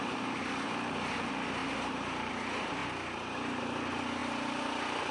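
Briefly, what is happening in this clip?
Concrete block making machine running.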